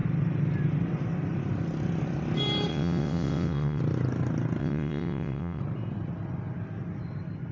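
Road traffic on a nearby street: a steady low engine rumble from passing vehicles, with a brief high-pitched tone about two and a half seconds in.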